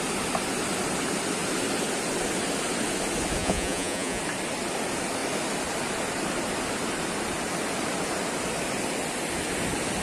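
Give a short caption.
River water rushing steadily over shallow rapids, a continuous white-water noise, with a few faint knocks.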